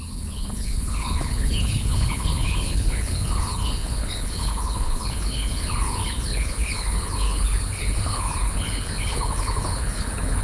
Shuangxi Park, Taipei - Early in the morning
The park early in the morning, Sony PCM D50 + Soundman OKM II